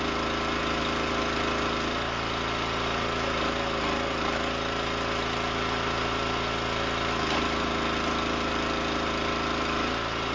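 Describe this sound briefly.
Small gas engine of a Wolfe Ridge hydraulic log splitter running steadily.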